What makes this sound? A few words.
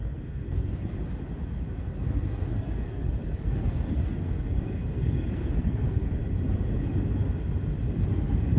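train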